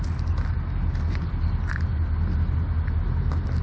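Steady low rumble of a diesel locomotive engine running down the line, with faint footsteps ticking over it.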